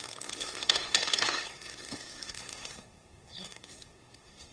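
Thin clear plastic bag crinkling and rustling as small plastic toy pieces are taken out of it, stopping abruptly about three seconds in. Then a brief faint rustle of a small folded paper leaflet being opened.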